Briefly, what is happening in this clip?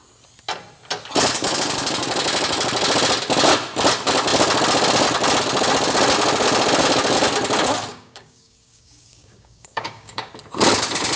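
Pneumatic impact wrench hammering 19 mm bolts out of a Jeep Wrangler JK's gas-tank skid plate. It comes in several runs.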